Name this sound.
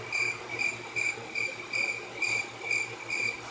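chirp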